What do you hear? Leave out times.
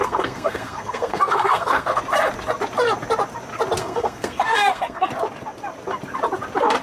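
A flock of chickens clucking and calling, many short overlapping clucks.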